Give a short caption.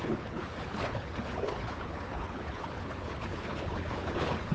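Sea waves washing and splashing against jetty rocks, with wind on the microphone.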